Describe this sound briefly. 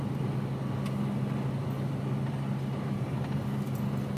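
HGV container truck's diesel engine running steadily at a constant cruise, heard from inside the cab with tyre and road noise and a few faint clicks.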